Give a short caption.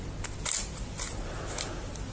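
Square-1 puzzle being twisted by hand.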